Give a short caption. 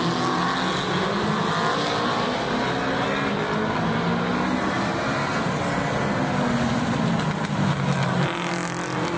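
A pack of American cup stock cars racing on a short oval, several engines running hard together, the engine note rising and falling as cars pass and back off.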